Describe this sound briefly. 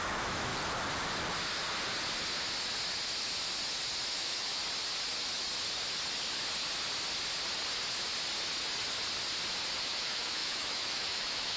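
High-power amateur rocket in flight, heard from its on-board camera: a loud, steady rushing noise of the CTI K300 motor's exhaust and of air streaming past the fiberglass and carbon-fibre airframe as it climbs toward Mach 1.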